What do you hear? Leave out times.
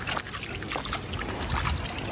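River water rushing and splashing over rocks close by: a steady rush with dense, irregular splashes.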